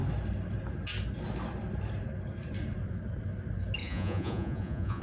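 Light clicks and taps of small cage birds' beaks pecking at a soft egg-food mix in a plastic feeder. A few sharper taps stand out: one near the start, one about a second in and one about three and a half seconds in.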